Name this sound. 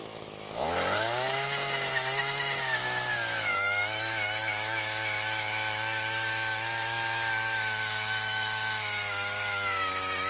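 post hole auger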